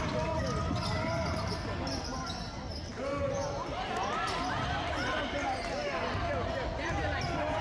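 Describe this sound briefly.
A basketball game in a school gym: a ball being dribbled on the hardwood floor, with frequent short sneaker squeaks and constant spectator chatter.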